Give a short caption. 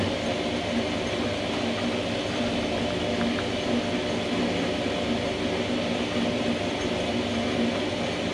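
A few faint clicks.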